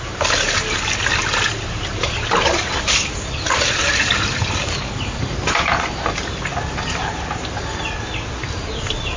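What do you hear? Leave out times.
Water splashing and dripping as bunches of enoki mushrooms are washed by hand in a plastic bowl and lifted out, with scattered irregular splashes and taps from the handling.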